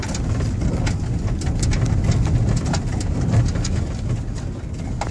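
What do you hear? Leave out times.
Pickup truck driving slowly over a rough dirt track, heard from inside the cab: a steady low engine and road rumble with frequent, irregular sharp clicks and rattles.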